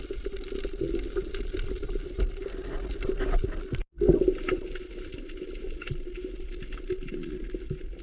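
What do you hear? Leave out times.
Muffled underwater sound picked up by a camera in a waterproof housing.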